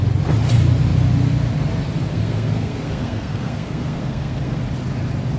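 Toyota Innova's engine running at low revs: a steady low hum, loudest in the first two seconds and then easing off.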